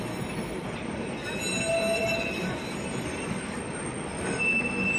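Blackpool's illuminated Western Train tram set rolling past on the tramway. Its wheels squeal on the rails in high steady tones that come and go over a steady rumble.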